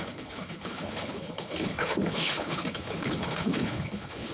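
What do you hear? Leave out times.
Boxer puppies whining.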